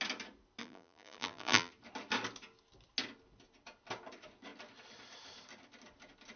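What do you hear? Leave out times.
Metal expansion-slot covers being worked out of a PC case by hand and screwdriver: scattered clicks, taps and rubbing scrapes of metal on metal. The covers are stuck and resist coming out.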